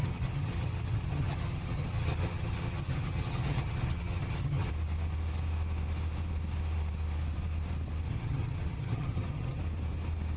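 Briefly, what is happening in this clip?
An engine running steadily at idle.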